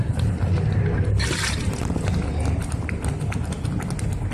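Thick masala gravy simmering in an iron kadai, small bubbles popping in scattered ticks over a steady low rumble, with a sharper tick about two seconds in.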